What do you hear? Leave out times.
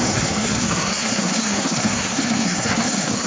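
Kobelco SK200 excavator's diesel engine running steadily as the machine works its boom and bucket.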